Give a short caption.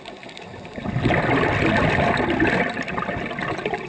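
Scuba regulator exhaust.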